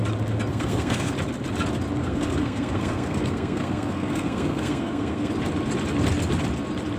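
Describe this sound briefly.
Hino 260 JD dump truck's six-cylinder diesel engine running steadily, heard from inside the cab on a gravel haul road, with cab rattle and tyre rumble and a few sharp knocks from bumps.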